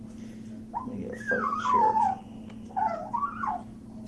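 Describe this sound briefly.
Wet Chihuahua puppy in a bathtub whining and howling, unhappy at being bathed. There is a string of high whines.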